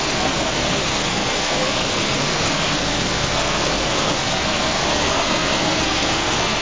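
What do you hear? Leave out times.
Sunflower seed dehulling machine running: a loud, steady rushing hiss of seeds and hulls streaming over vibrating trays, with a faint steady tone underneath.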